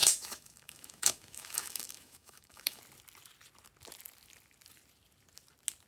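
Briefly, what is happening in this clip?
Slime being squished, stretched and pressed by hands: close, sticky clicks, crackles and sharp pops as air pockets burst.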